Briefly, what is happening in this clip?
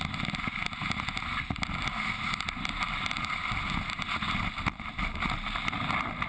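Wind buffeting an action camera's microphone while riding a snowboard down a ski slope, mixed with the board scraping over the snow.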